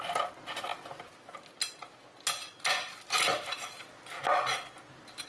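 Cleaver chopping through crispy roast pork belly on a bamboo cutting board: the crackling skin crunches and the blade knocks on the board, about half a dozen separate strokes, the loudest about four and a half seconds in.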